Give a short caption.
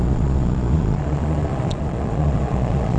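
Light diesel truck engine running as the truck passes.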